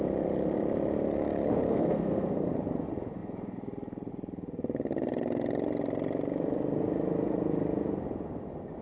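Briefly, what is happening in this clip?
Enduro motorcycle engine heard on board, its pitch rising and falling in surges as the throttle is opened and closed.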